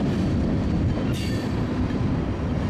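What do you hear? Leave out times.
Freight train tank cars rolling past: a steady rumble and rattle of steel wheels on rail.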